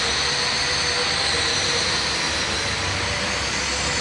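Steady rushing background noise with faint, steady high tones running through it, even in level throughout.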